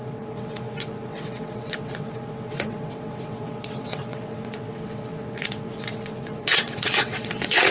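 Small ticks of trading cards being handled, then near the end two short loud rips of a plastic Pokémon promo pack being torn open, over a steady faint hum.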